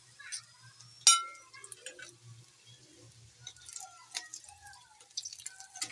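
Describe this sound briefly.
Ring samosas deep-frying in hot oil, bubbling and popping in scattered small pops, with metal tongs clicking against the pan as they are lifted out.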